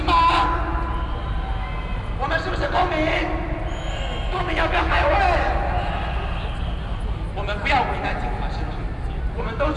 Underworld gang leaders led a group of people, In a rude language against the people involved in the student movement of students